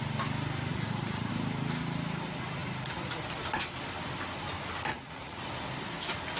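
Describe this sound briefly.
Cleaver chopping fish on a wooden chopping block.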